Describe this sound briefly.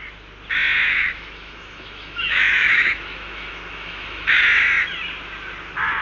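Rooks cawing at their nests: about nine harsh caws, singly and in quick pairs, spaced unevenly.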